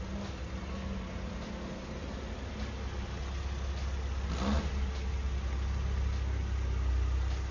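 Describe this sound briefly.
Dune buggy engine idling.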